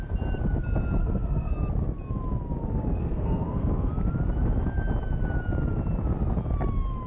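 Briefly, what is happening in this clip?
A siren wailing.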